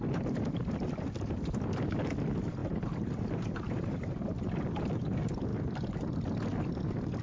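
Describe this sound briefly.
Wind buffeting the microphone on a small boat in choppy open water: a loud, steady low rumble with scattered small clicks and knocks from handling the line and the catch.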